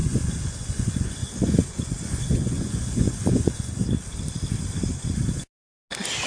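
Wood fire burning in a fire stand under a charcoal-topped cast-iron Dutch oven: an irregular low fluttering of flames over a steady hiss. The sound cuts out briefly about six seconds in, then the hiss returns with a few faint crackles.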